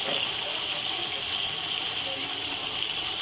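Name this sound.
frying onions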